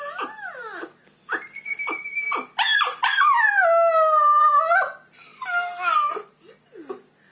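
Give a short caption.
Border terrier howling and whining into a video phone: a run of short calls that bend up and down in pitch.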